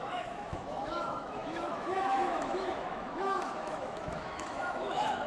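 Echoing sports hall ambience: many voices calling and talking across the hall, with two dull thumps, one about half a second in and one about four seconds later.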